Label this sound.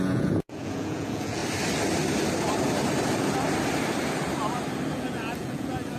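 surf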